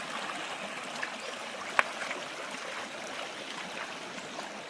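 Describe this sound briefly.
Shallow rocky stream running over stones, a steady rush of water, with a few brief sharp splashes and knocks from someone wading and reaching into it.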